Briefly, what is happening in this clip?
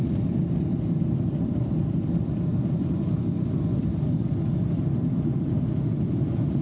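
Jet airliner's engines at takeoff thrust, heard from inside the cabin: a loud, steady, deep noise that holds level through the takeoff roll and the liftoff into the climb.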